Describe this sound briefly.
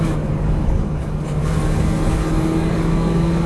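Car engine heard from inside the cabin, pulling through the gears. Its note climbs under acceleration and drops back at each gear change, several times over, with steady road noise underneath.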